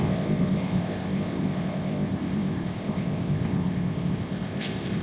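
A steady low mechanical hum, like a motor or fan running, with a brief hiss near the end.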